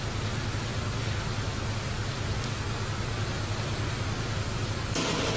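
Steady hum and hiss of factory machinery. About four and a half seconds in, a sudden loud rush of noise rises and then fades.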